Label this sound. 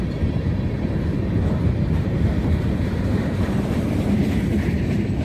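freight train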